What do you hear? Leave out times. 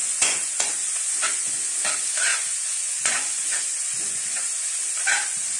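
Chopped onion and garlic sizzling in hot oil in a wok, with a spatula scraping and knocking against the pan as they are stirred.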